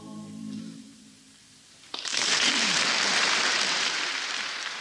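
A held note from amateur singers dies away in the first second or two. About two seconds in, an audience breaks into applause that slowly fades toward the end, all heard on an early-1960s reel-to-reel tape recording.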